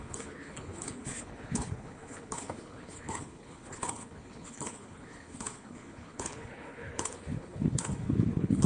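A steady series of sharp clicks, about one every three-quarters of a second. Near the end comes a louder stretch of low rumbling noise.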